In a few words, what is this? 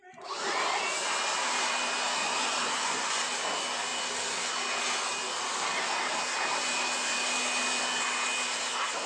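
air blower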